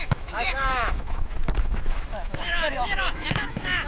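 Children's voices shouting on a football pitch during play, with two sharp thuds, one near the start and a louder one about three and a half seconds in, over a low rumble of wind on the microphone.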